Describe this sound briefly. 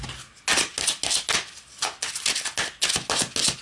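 A deck of Lenormand cards being shuffled by hand: a long run of quick, uneven clicks and rustles of card against card, with a couple of duller knocks along the way, as the cards are mixed until some jump out of the deck.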